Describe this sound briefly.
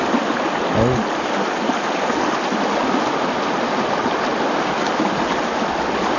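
Shallow river rushing over rocks in rapids: a steady, loud rush of water.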